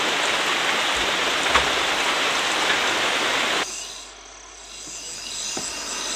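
Steady, heavy rain. About three and a half seconds in it cuts off abruptly to a much quieter wet-forest background with a few faint knocks.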